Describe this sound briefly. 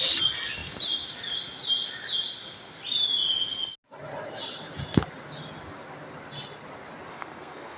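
Many small birds chirping in quick, short, high calls, with a few sharp clicks among them.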